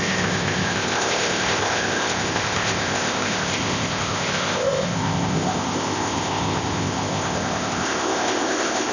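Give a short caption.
Kubota DC-70 combine harvester's diesel engine and threshing machinery running steadily as it cuts rice, a continuous low drone.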